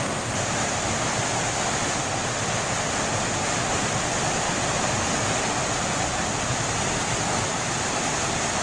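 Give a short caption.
Small waterfall pouring into a rock pool: a loud, steady rush of falling water.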